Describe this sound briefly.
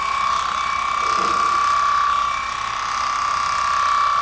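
Electric horse clippers running with a steady high-pitched hum, the level rising and dipping slightly as the blades cut through the horse's coat.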